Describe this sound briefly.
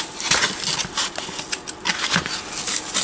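Knife cutting a hole through the fibrous felt of a car's engine-bay side cover: a long run of rapid crackling, scratchy strokes with a few short pauses.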